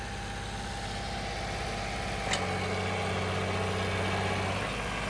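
Small John Deere tractor's diesel engine running steadily as it pulls a disc harrow through loose soil. The engine note shifts about two and a half seconds in, with a short sharp tick there and another near the end.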